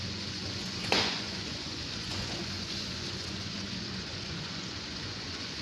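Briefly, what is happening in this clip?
Food frying in hot oil, a steady sizzling hiss.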